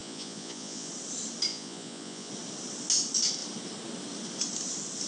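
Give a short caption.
A spoon clinking several times against a cereal bowl.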